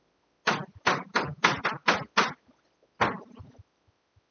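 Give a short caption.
Chalk writing on a blackboard: short, sharp taps and strokes, in two quick runs of about seven with a few single taps between.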